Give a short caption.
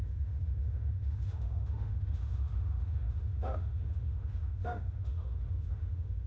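A loud, deep, steady rumble.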